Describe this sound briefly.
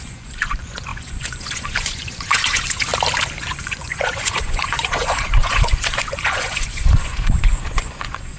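Hands groping and digging in wet mud and shallow water: irregular squelches, small splashes and sloshes.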